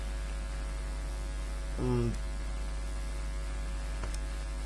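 Steady low electrical mains hum with faint higher hum tones above it. A short voiced sound comes about two seconds in.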